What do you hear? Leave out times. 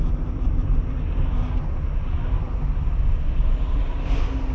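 Steady low road and engine rumble of a car driving along a highway, heard from inside the cabin through a dashcam microphone.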